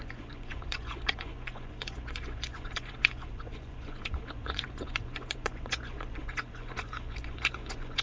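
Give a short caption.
Rabbit crunching and chewing apple slices.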